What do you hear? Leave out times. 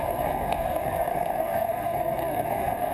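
Steady wind rush and road noise on the microphone of a camera riding on a moving bicycle in city traffic.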